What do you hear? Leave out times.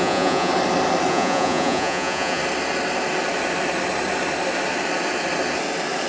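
Handheld butane torch: a few sharp clicks and short sounds.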